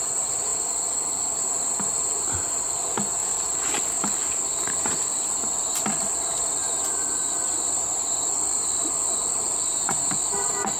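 Steady high-pitched insect chorus, a continuous shrill drone. A few light clicks and taps sound over it, with one sharper click near the end.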